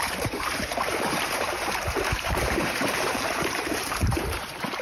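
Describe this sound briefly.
Several Akbash dogs wading through shallow water, a steady sloshing full of small irregular splashes, with a few brief low thumps.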